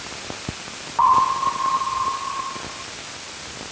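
A single sonar-style ping, one clear tone that starts sharply about a second in and fades away over about two seconds. Under it are faint hiss and a few soft clicks.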